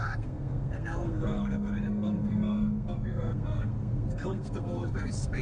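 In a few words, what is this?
car engine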